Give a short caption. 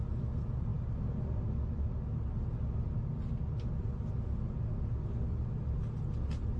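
Passenger train running, heard from inside: a steady low rumble with a few steady tones.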